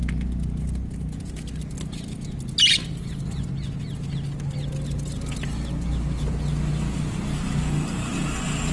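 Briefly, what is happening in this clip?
Budgerigars in a wire aviary: scattered faint chirps and wing flutters over a steady low rumble.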